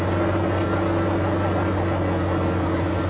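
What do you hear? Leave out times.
Steady loud low engine drone from riding along in traffic.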